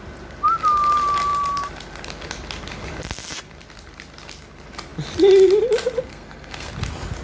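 Labrador retriever puppy whining as it begs: a long, thin, high whimper, then a lower, rising, wavering whine about five seconds in, and a falling whimper near the end. A plastic treat bag crinkles briefly about three seconds in.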